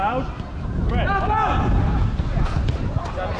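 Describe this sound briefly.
Five-a-side footballers shouting to each other across an outdoor pitch, with sharp thuds of the ball being kicked.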